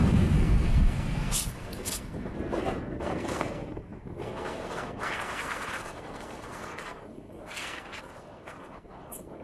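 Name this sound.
wind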